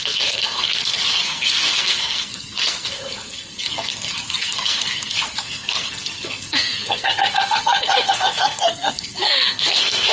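Water splashing and trickling in an above-ground pool as a swimmer moves through it underwater. About six seconds in comes a loud, fast run of short pulsing sounds lasting a few seconds, then a loud splash-like burst near the end.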